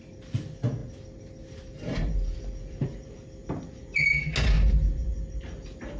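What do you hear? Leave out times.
A few soft knocks of household handling.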